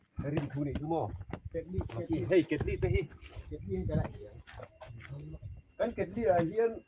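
People talking casually, over a steady high-pitched insect drone in the background.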